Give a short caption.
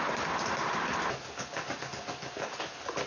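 Typing on a computer keyboard.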